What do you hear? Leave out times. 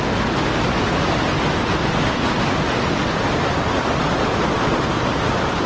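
Creek water rushing over boulders in rapids: a loud, steady, unbroken roar of whitewater.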